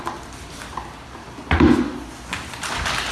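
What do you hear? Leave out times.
Plastic wrapping bag rustling and crinkling as a boxed item is handled.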